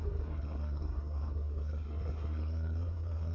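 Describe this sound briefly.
Diesel engine of a Komatsu crawler bulldozer running steadily while the dozer pushes gravel and soil, a continuous low drone.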